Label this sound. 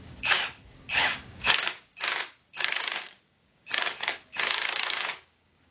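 impact wrench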